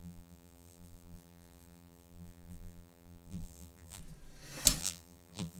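Gloved hands handling trading cards and plastic card holders on a table: a few light knocks and clicks, then a short louder scrape or rustle about four and a half seconds in, over a faint steady hum.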